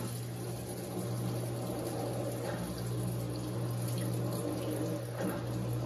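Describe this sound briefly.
Panasonic NA-F140B6 Cyclone washing machine running its eco-rinse.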